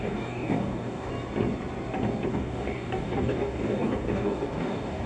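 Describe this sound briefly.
Fireworks crackling and popping in rapid, irregular succession, heard through a window, with a few short high whistles, over a steady low hum.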